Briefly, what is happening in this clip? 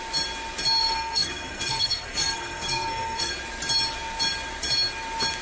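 Classic electromechanical warning bell of an AŽD 71 level crossing, ringing in an even, steady rhythm while the crossing is active: the warning that a train is approaching.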